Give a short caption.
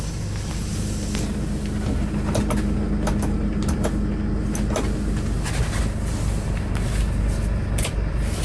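Hyundai Porter's 2.5-litre four-cylinder diesel running steadily at idle, heard from inside the cab, with sharp clicks of dashboard switches being pressed.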